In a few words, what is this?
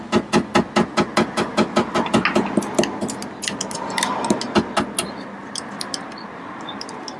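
hammer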